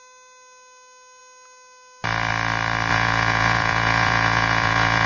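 A faint steady tone, then about two seconds in a cordless electric tyre inflator's compressor comes in loud and runs steadily, pumping a bicycle tyre up to its 65 psi set point.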